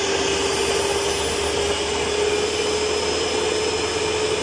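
BOSS electric stand mixer running, its beaters whipping cream in a stainless steel bowl: a steady motor whine that cuts off suddenly near the end. The cream is still thin and not yet fluffy.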